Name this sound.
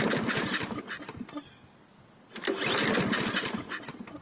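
lawn mower engine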